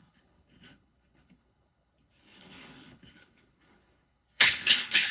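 Light rubbing and scratching on a galvanized sheet-metal sheet as a cut line is drawn along a metal strip, then near the end a loud, rattling metallic clatter lasting under a second.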